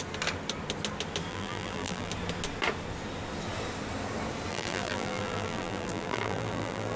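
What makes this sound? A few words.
hand tools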